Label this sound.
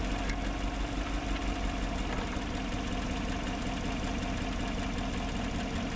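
truck engine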